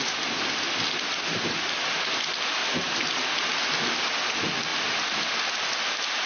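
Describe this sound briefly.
Heavy thunderstorm rain pouring steadily.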